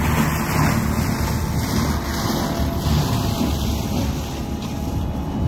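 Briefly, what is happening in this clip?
Kubota compact track loader's diesel engine running steadily under load, driving a Denis Cimaf forestry mulcher head through palmetto scrub.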